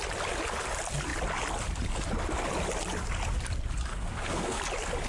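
Wind buffeting the microphone and choppy water slapping and splashing against a kayak's hull as it is paddled into a headwind, with a steady rumble and scattered splashes.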